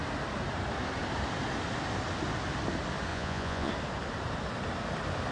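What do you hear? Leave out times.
Steady, unbroken rush of a fast mountain river.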